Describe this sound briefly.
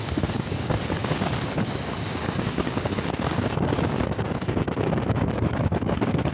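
Loud wind buffeting the microphone over a 75 hp outboard motor running at speed, with water rushing and splashing past the hull of a boat under way.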